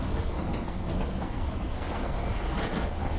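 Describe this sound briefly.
Tobu Isesaki Line electric train heard from inside the carriage while running: a steady rumble of wheels on rail, with clicks as the wheels pass over rail joints.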